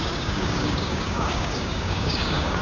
Karl-Heine-Kanal, Leipzig, Germany - canal ambience
ambience at Karl-Heine-Kanal, Lindenau, Leipzig
(Sony PCM D50, DPA4060)